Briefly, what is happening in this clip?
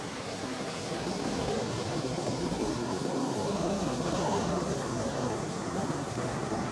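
Ocean surf.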